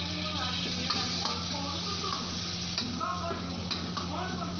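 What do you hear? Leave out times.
Chopped garlic sizzling as it fries in hot oil in a wok.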